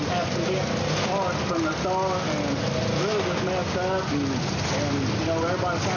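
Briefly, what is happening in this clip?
Talking continues over a steady low rumble of race car engines running in the background.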